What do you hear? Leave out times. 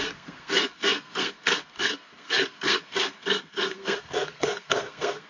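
Several sharp knocks.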